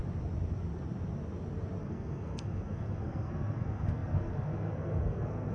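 Wind buffeting the microphone in a steady low rumble, with a couple of faint sharp ticks about a third and two-thirds of the way through.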